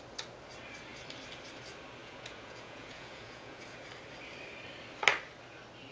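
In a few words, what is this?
room tone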